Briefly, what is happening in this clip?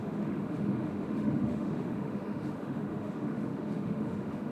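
Steady rumble of tyre and road noise heard inside the cabin of a Renault ZOE electric car driving at speed, with no engine sound.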